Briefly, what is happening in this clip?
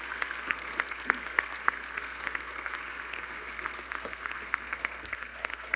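Large auditorium audience applauding.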